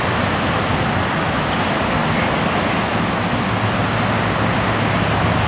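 Steady outdoor rumble of idling emergency vehicles and traffic: a low engine hum under an even hiss.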